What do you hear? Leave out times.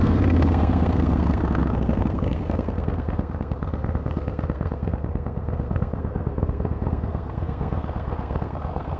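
Harley-Davidson Forty-Eight's V-twin with a Vance & Hines exhaust starting up: it catches at once and revs high.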